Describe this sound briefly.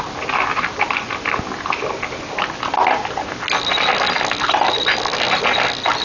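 A Corgi gulping dog food from a plastic bowl: rapid, irregular crunching and clicking of food and teeth against the bowl.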